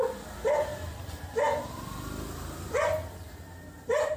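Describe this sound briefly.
Dog barking.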